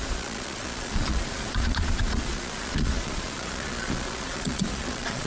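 Scattered clicks and taps from cards being handled and laid on a table, with a few quick button presses on a calculator, louder around the middle.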